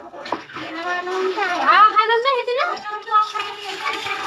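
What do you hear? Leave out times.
Water running from a tanker's taps into buckets and pots, under several people's voices talking over one another.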